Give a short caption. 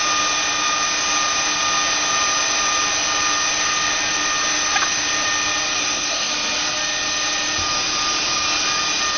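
DIY-converted CNC milling machine running a 2 mm carbide end mill at about 6,000 rpm through a profiling cut in a metal plate under coolant: a steady hiss and whine with several constant tones.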